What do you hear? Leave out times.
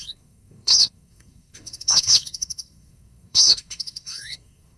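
Female brown-throated sunbird calls played as a lure to draw males.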